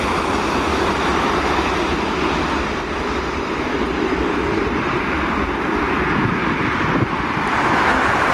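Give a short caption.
Jet engine roar from an Airbus A330-223's Pratt & Whitney PW4168 turbofans at takeoff power as the airliner rolls down the runway and lifts off.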